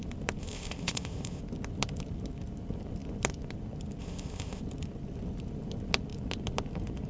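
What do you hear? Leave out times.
Wood fire burning: frequent sharp crackles and pops over a steady low rumble.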